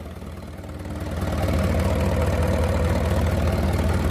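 Mitsubishi PS120 marine diesel engine running on the test stand shortly after starting, with a fast, even run of firing pulses. It grows louder from about a second in and then runs steadily.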